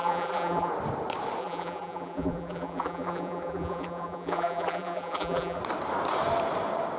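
Baseballs popping into leather gloves as players play catch: a dozen or so sharp smacks at irregular intervals over a murmur of voices.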